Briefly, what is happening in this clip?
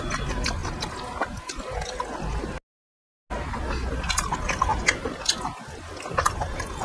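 Close-up eating sounds: wet chewing and lip smacks, with fingers squishing rice and chicken curry against a steel plate.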